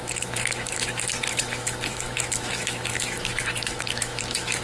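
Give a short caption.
A cat eating wet food from a stainless steel bowl close up.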